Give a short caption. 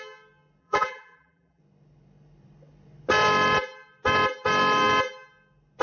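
Hella Golden Twin Tone trumpet horn pair (410 Hz and 510 Hz) sounding its two-note chord, switched on and off by touching a wire to the 12 V battery terminal.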